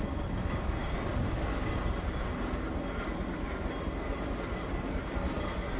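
Steam traction engine on the move, heard from the ride towed behind it: a loud, steady rumble of the working engine and wheels rolling over the road.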